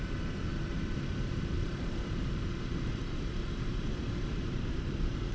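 Motorcycle cruising at a steady speed: the engine holds one even note over a heavy rumble of wind on the helmet-mounted microphone.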